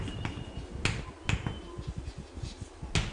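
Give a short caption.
Chalk tapping and scraping on a chalkboard while words are written, a string of irregular sharp clicks.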